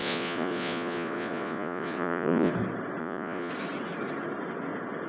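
Thin plastic shrink-wrap crinkling and rustling in the hands in short patches, with two light knocks close together about two and a half seconds in as the cardboard phone box is handled. A steady hiss runs underneath.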